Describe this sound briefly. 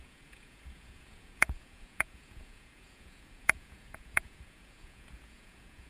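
Sharp clicks and rattles from a mountain bike and its mounted camera jolting over a rough dirt forest road.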